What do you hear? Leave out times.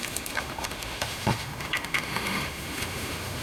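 Scattered light metallic clicks, clinks and scrapes of an oxygen sensor and hand tools being handled under a car as the new sensor is threaded into the exhaust by hand.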